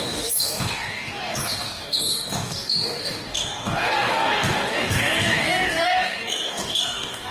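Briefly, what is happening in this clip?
Sneakers squeaking repeatedly on a hardwood gym floor and a basketball bouncing during play, with players' shouts echoing through the hall.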